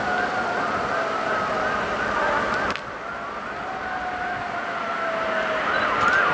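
Emergency vehicle siren: a fast up-and-down yelp over a slower, gently falling wail, with a brief dip in level about three seconds in.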